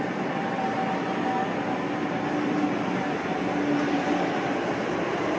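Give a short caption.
Manila LRT Line 1 third-generation light rail trains running through the station: a steady rumble of wheels and running gear.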